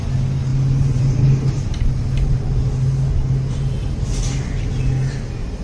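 A machine running with a steady low hum and rumble, which eases off near the end, with a few faint clicks over it.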